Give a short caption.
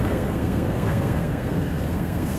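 Wind buffeting the microphone over a steady rushing noise.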